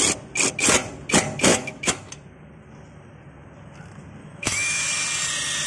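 Cordless impact wrench working a wheel lug nut in about six short trigger bursts, then, about four and a half seconds in, running free off the nut with no load, a steady whine.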